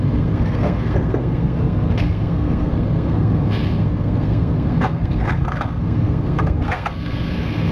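Pneumatic bagging machine cycling: sharp clacks and knocks from its actuators come at irregular moments over a loud, steady low machine hum.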